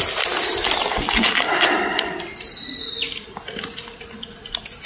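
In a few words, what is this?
bird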